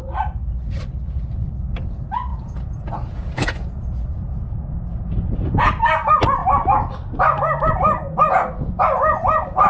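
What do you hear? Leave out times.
An animal's short, repeated calls.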